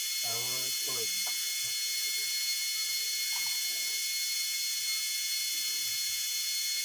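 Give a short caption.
A steady high-pitched hiss with several constant whining tones, unchanging throughout, with faint voices now and then.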